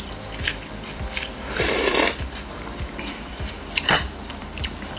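Close-up mouth sounds of someone eating Sarawak laksa: chewing rice vermicelli noodles with soft wet smacks, a short slurp about two seconds in, and one sharp clink of metal cutlery against the glass bowl about four seconds in.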